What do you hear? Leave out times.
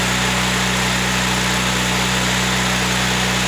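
Miller Bobcat 250 engine-driven welder-generator running.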